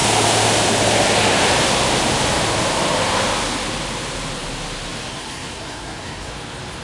cars driving on wet suburban street with ambience.